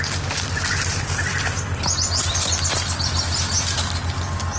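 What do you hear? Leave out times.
Birds chattering in rapid repeated phrases.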